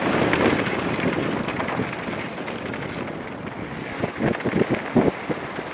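Wind buffeting the microphone and tyres rumbling on a dirt trail as a YT Industries Tues downhill mountain bike descends at speed. About halfway through come quick rattling knocks from the bike over rough ground.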